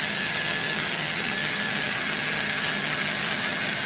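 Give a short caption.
Honda EU10i inverter generator running steadily under full load.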